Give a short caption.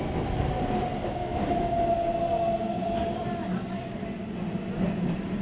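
Keihan 3000-series electric train heard from inside the car, slowing down: the traction-motor whine falls slowly in pitch over the low rumble of wheels on rail.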